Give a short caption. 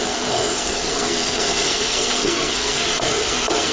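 A wooden spatula stirring green beans and moong dal in a nonstick frying pan, over a steady sizzle.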